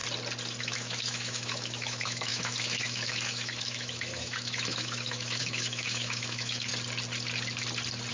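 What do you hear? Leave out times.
Pork knuckles deep-frying in a pan of hot oil: steady sizzling dense with small crackling pops as the skin crisps in the uncovered pan.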